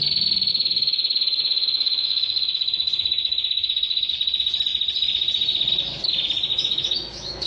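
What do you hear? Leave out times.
Female perenjak kepala merah (a rufous-headed tailorbird) singing its long trill, the 'tir' call that marks the female.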